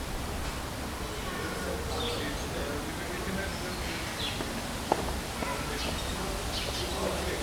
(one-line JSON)
{"title": "Smaragdplein, Amsterdam, Nederland - Populier/ Poplar", "date": "2013-10-18 14:00:00", "description": "(description in English below)\nDe populieren op dit plein maken een ritselend geluid. Voor sommige mensen is dit een rustgevend geluid in de hectische stad, een plek waar je naar de natuur kunt luisteren en tot bezinning kunt komen.\nThe poplars on this square make a rustling sound. For some people this is a soothing sound in the hectic city, a place where you can listen to nature and one can awaken the senses.", "latitude": "52.35", "longitude": "4.90", "altitude": "4", "timezone": "Europe/Amsterdam"}